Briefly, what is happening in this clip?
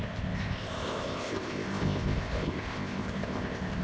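Yanmar EF453T tractor's diesel engine running as it pulls a rotary tiller through wet, muddy ground, with rhythmic clattering and knocking from the machinery.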